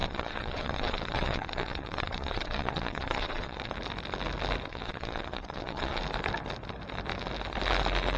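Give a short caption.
Wind rushing over the microphone of a moving bicycle camera, with a heavy low rumble.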